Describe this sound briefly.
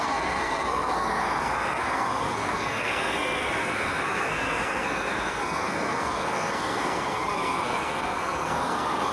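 Handheld gas torch running with a steady, rushing hiss of flame.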